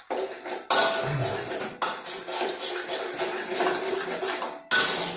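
Metal spatula scraping and knocking against a steel wok during stir-frying. There are sharp knocks about half a second in, about one and a half seconds in and near the end, each followed by scraping.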